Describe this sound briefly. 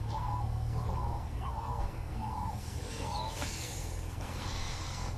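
Outdoor wildlife sounds.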